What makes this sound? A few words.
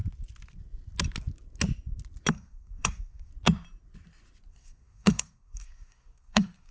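hatchet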